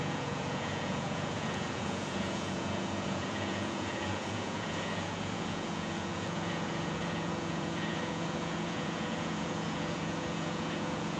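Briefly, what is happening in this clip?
Loud, steady rush and hum of commercial kitchen machinery: refrigeration units and fans running, with a low steady drone under the rush.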